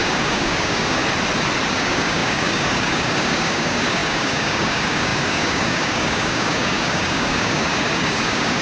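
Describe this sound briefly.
Steady, even rush of flowing river water from the Brooks River, with no single sound standing out.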